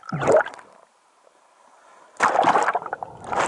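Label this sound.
water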